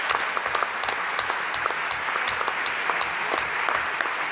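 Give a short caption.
Large seated audience applauding steadily.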